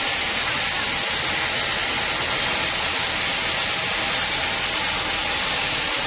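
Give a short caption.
Large band-saw mill ripping a thick teak slab: a steady hissing whine of the blade in the cut.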